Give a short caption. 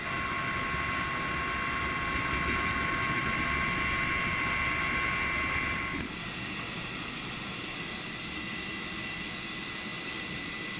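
Coast Guard rescue helicopter's turbine engines and rotor running steadily, heard from inside the cabin, with a steady high whine over a dense rushing noise.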